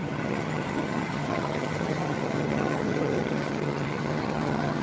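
Hornby Dublo OO-gauge model train running around a layout, heard over a steady background hubbub.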